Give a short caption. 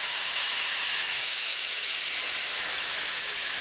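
Steady hiss of steam escaping from the Norfolk & Western Class J 611 steam locomotive.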